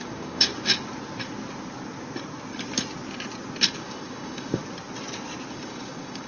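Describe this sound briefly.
Scattered light clicks and taps of hard plastic from the parts of a Mastermind Creations R31 Ater Beta transforming robot figure as its hands and swords are handled and posed, about eight short clicks at uneven intervals.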